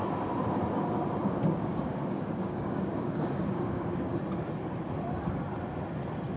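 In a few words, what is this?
tram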